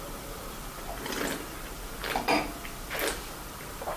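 Wine being sipped and tasted in the mouth, with faint slurping and breathing sounds, and a single sharp knock about halfway through as a wine glass is set down on a wooden table.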